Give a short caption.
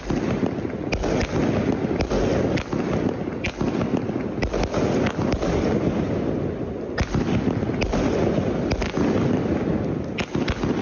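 Tiger Frenzy 320-shot consumer fireworks cake firing shot after shot without pause.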